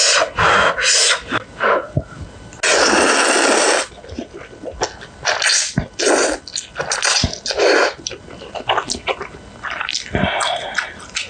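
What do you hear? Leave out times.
Close-miked eating sounds.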